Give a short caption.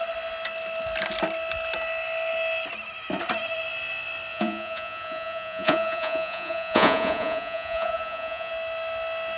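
Split Fire 1165 electric log splitter running with a steady high hum while it splits short hickory chunks.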